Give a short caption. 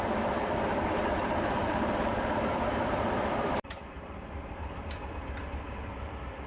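Diesel locomotive engines running, in a string of short clips.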